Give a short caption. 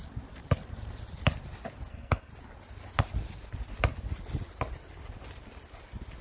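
Soccer ball kicked and bounced on paving stones while walking.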